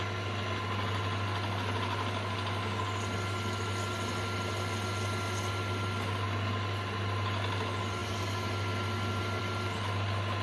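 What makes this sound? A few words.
milling machine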